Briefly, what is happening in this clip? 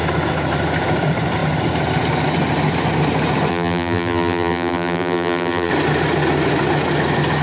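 Kubota DC-93 rice combine harvester running steadily while cutting and threshing standing rice: a constant low diesel engine hum under the clatter of its cutter and threshing drum.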